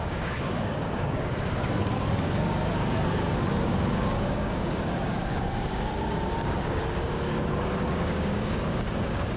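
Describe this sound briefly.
Go-kart running at speed through a lap.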